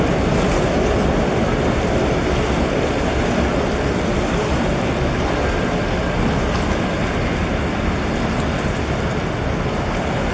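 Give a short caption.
Steady wind on the microphone over water washing against a breakwater, with a low rumble underneath and no distinct events.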